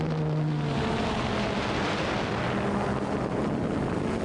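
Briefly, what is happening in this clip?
DJI Phantom 2 quadcopter's propellers whirring steadily, with wind on the microphone.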